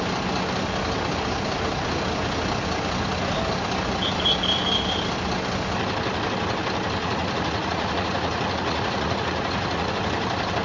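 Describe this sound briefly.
Fire truck's diesel engine running steadily at idle.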